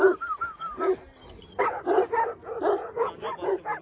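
Large shepherd dogs, agitated after going at each other: a high, wavering whine for about a second, then a quick run of barks, about four a second.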